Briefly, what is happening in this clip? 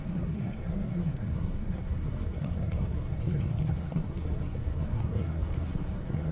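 Cabin running sound of a KiHa 54 diesel railcar, its twin Niigata DMF13HS diesel engines droning steadily under load as it climbs a grade at about 60 km/h, with a few faint clicks from the running gear.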